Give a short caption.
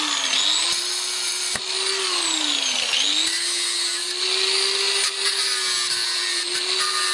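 Small handheld electric grinder with a cutting disc running continuously as it cuts through the wire spokes of a bicycle wheel.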